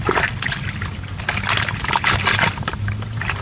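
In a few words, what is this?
water splash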